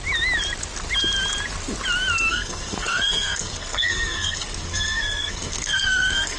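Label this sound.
puppy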